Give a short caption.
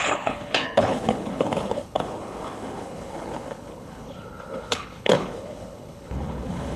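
Skateboard wheels rolling on concrete, with sharp clacks of the board's deck and tail hitting the ground.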